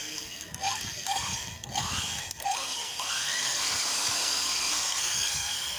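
Electric hand drill with a 6 mm bit drilling out a broken steel bolt in a motorcycle engine's aluminium cylinder head. The motor whines up and down in four short trigger bursts, then runs for about three seconds and winds down near the end.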